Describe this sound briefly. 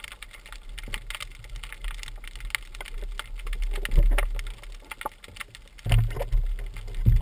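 Underwater sound picked up by a camera in a waterproof housing.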